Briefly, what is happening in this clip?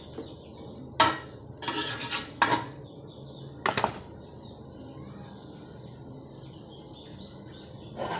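Metal spatula clanking and scraping against a wok while stirring chicken, in an irregular run of strikes.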